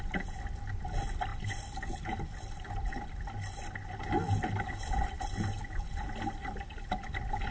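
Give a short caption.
Water rushing and slapping along the hull of a small home-built SCAMP sailboat under way, with wind buffeting the microphone as a low rumble. A faint steady hum runs underneath.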